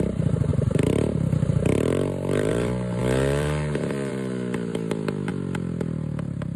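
Honda Activa scooter's single-cylinder four-stroke engine revved through an aftermarket SC Project exhaust with the scooter on its stand. The engine is blipped a few times, then held up as its pitch climbs. About four seconds in it falls away with a rapid string of sharp crackling pops from the exhaust, the 'firecrackers' of overrun backfire.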